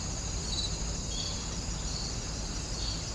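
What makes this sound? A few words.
cricket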